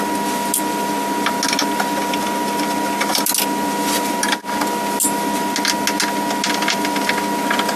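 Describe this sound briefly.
Scattered clicks, taps and light rattles of plastic and metal panels and screws being handled as a rear-projection TV cabinet is taken apart.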